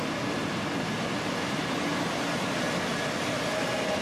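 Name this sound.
train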